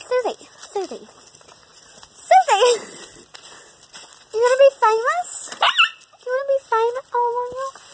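A dog whining and yelping in short cries that rise and fall in pitch, coming in several bunches. It is being picked up and held against its will.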